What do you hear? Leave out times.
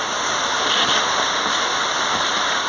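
Heavy rain falling steadily on rooftops and streets, a constant even hiss.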